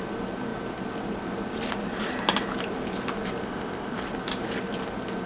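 Clear orange slime with foam beads being pressed and stretched by hand: a scattered run of small sticky pops and clicks starting about one and a half seconds in, the sharpest about four and a half seconds in.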